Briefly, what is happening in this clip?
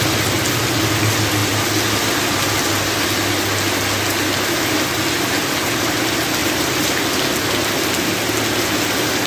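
Heavy rain falling steadily, with muddy runoff water pouring over an earth bank in the first part.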